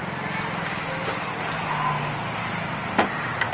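Steady street background with a low engine hum from traffic. A sharp clack comes about three seconds in, then a quick run of small clicks near the end.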